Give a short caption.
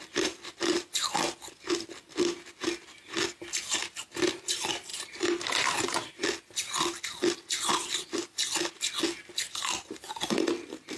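Hard clear ice being crunched and chewed close to the microphone.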